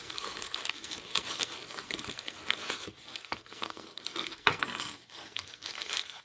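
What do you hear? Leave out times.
Brown kraft-paper wrapping crinkling and rustling as a combination padlock is unwrapped by hand, with light metallic clinks of the lock against the wooden tabletop.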